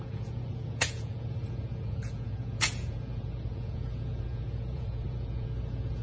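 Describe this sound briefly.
Steady low hum of an indoor shooting range's ventilation, with scattered sharp cracks.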